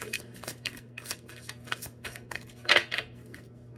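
Tarot cards being shuffled by hand: a quick run of crisp flicking clicks, with one louder snap about three seconds in.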